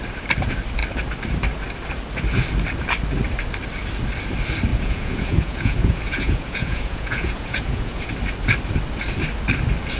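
A 13.2 hand pony's hoofbeats on a wet, muddy track, heard from the saddle as a run of irregular low thuds mixed with sharp clicks.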